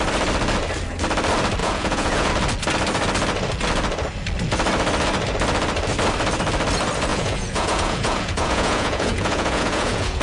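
Sustained automatic gunfire: long bursts of rapid shots broken by a few short pauses.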